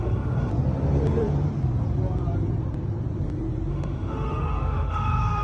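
Loud, steady low rumble of street noise on a phone microphone, with a murmur of voices. About three and a half seconds in, a held, wavering pitched voice comes in and carries on to the end.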